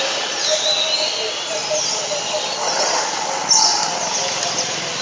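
Outdoor forest ambience: birds chirping now and then in short, high, quick pitch sweeps, over a faint murmur of voices.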